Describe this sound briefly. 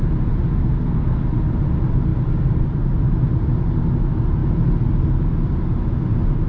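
Steady in-cabin noise of a BMW cruising at motorway speed: a low, even rumble of engine, tyres and wind that holds constant throughout.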